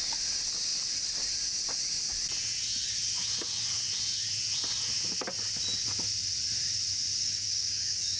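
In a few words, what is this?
insects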